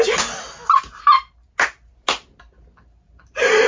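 A woman's excited shriek of joy with short yelps, then two sharp smacks about half a second apart. A muffled squeal comes through her hands near the end.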